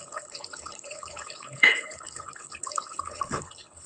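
Chicken cooking in a wet masala in a metal pot, with soft bubbling and a steel spoon stirring through the mixture. The spoon knocks sharply against the pot about two seconds in, and again more softly a little later.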